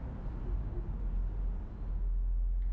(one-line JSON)
{"date": "2019-07-04 12:00:00", "description": "A short experience of the interior ambience of the cathedral while the Bourdon Bell strikes the noon hour.", "latitude": "52.19", "longitude": "-2.22", "altitude": "27", "timezone": "Europe/London"}